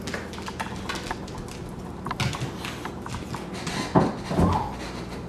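A dog's claws clicking and scrabbling on a tile floor as it moves about. About four seconds in come a couple of dull thumps as the dog tugs the rope toy tied to the refrigerator's handle and pulls the door open.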